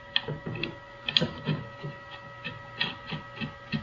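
Light, irregular metal clicks and knocks, a few a second, as the carrier is hand-fitted onto a ballscrew and ball-nut assembly and its bolts are started loosely. A faint steady hum with a thin high whine runs underneath.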